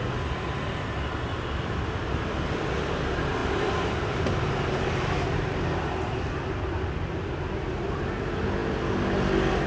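Steady outdoor traffic noise with a low rumble, with a couple of faint sharp clicks near the middle.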